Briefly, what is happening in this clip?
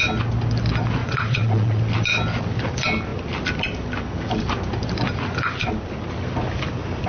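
Cutlery and dishes clinking at a dinner table.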